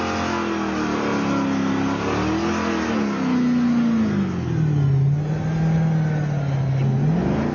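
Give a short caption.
Chevrolet Corvette Z06's 7.0-litre V8 idling steadily.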